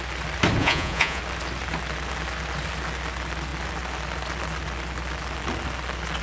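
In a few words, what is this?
background noise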